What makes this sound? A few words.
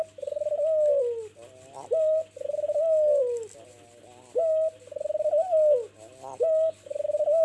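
dove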